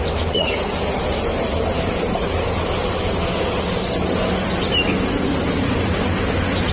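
Steady, high-pitched insect chorus, with a few short high chirps.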